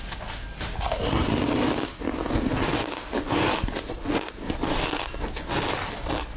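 Crunchy biting and chewing of a green-powder-coated food, picked up close on a lapel microphone: many irregular crackling crunches.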